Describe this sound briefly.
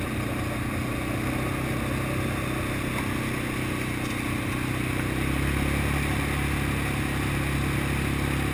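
Small off-road vehicle engine running steadily while driving a rough dirt track.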